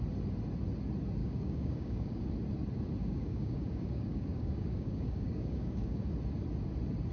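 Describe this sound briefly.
Steady cabin roar of an Airbus A320-232 in flight, heard from a window seat beside the wing: the IAE V2500 turbofan and rushing airflow.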